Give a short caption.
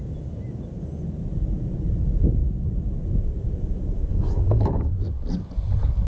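Wind buffeting the camera microphone.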